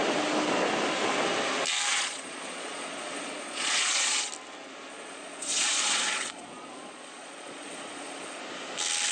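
FAE SCL/EX/VT stump grinder, its toothed cutting wheel driven by the excavator's hydraulics, grinding a tree stump down at ground level. It runs steadily, with four louder, hissing surges a couple of seconds apart as the wheel bites into the wood.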